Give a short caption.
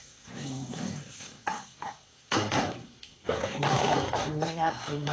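Onions and spices sizzling faintly in a non-stick frying pan.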